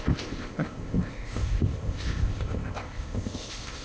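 Footsteps coming down wooden stairs and across a hard floor, a scattering of irregular knocks, over a low rumble from the moving camera.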